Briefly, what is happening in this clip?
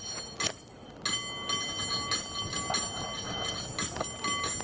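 San Francisco cable car bell rung by hand in fast, rhythmic contest patterns, a bright ringing tone sustained between the strikes.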